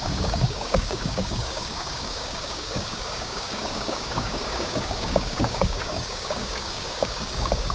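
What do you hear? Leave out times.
Shallow river current rushing steadily past a kayak, with scattered small splashes and knocks.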